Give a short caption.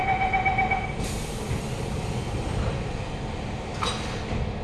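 Inside a Siemens C651 metro carriage.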